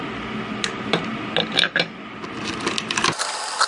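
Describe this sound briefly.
Light clicks and taps as a tin of wafer rolls is handled and the rolls are set down on a ceramic plate, over a steady hum.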